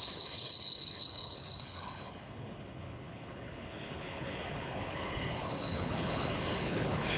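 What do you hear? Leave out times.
Intermodal freight train's well cars rolling past on a curve.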